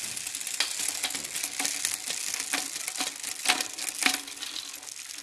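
Bicycle chain running over a Shimano Sora rear cassette as the drivetrain is turned by hand, a steady fine ticking with several louder clicks as the rear derailleur shifts down the cassette. The shifting runs smoothly.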